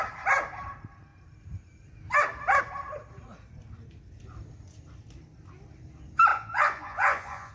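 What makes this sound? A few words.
dog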